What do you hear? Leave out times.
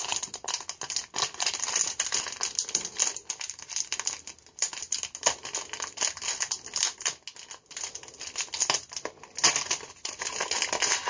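Foil trading-card pack wrapper crinkling and tearing as it is opened by hand: a dense, irregular run of crackles.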